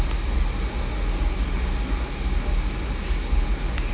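Steady low rumble of background noise, like an air conditioner or fan running in the room, with a faint click about four seconds in.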